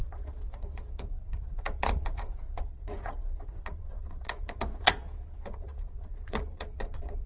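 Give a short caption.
Gloved hands handling SATA data cables and connectors, making scattered light clicks and rustles as the cables are routed and plugged into motherboard ports, over a steady low hum.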